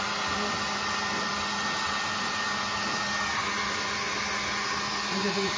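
Ryobi P2102 cordless leaf blower converted into a bee vacuum, running steadily as it pulls air through a hose into a 5-gallon pail: an even rush of air with a steady motor whine.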